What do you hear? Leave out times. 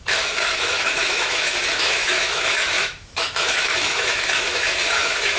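Dense, unbroken clicking and clinking of small hard objects being handled.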